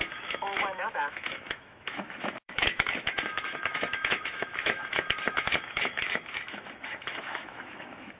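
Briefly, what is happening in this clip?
Rapid, irregular clicking and scraping from a drain inspection camera's push rod and head being fed along a sewer pipe.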